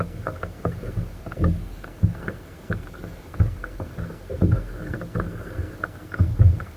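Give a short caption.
Irregular knocks and clicks from fishing tackle being handled against the hard plastic hull of a Hobie Outback kayak.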